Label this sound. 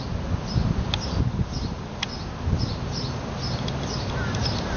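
bird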